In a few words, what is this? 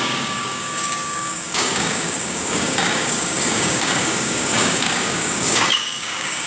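forging hammer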